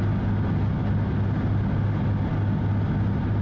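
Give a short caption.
High-speed passenger boat under way: its engines drone with a steady low hum over the rush of water and wake.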